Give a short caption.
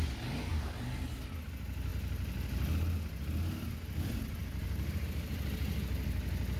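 KTM 790 Adventure S parallel-twin engine running.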